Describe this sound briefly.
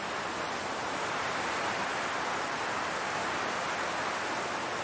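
Wind blowing through a field of grass and flowers: a steady rushing hiss that swells and eases in four slow gusts.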